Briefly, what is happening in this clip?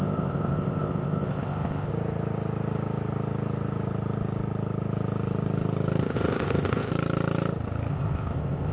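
Yamaha SR400's air-cooled single-cylinder four-stroke engine running under way through a Goods Tapered Cone slip-on muffler. Its exhaust note falls and rises several times with throttle and gear changes.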